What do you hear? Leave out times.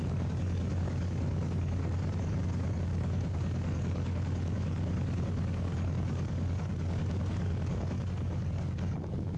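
Boat engine running steadily under way, a loud, constant low drone that does not change through the whole passage.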